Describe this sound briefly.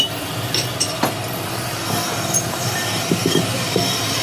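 Metal clinking and knocking in a metalworking shop: sharp, irregular single knocks.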